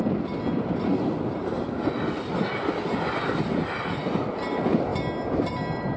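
A passenger train passing through a level crossing at speed, its wheels rattling over the rail joints, with a steady rushing noise throughout.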